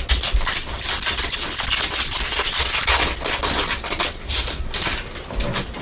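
Trading cards handled and shuffled by gloved hands: a quick run of clicks, taps and rustles that thins out near the end.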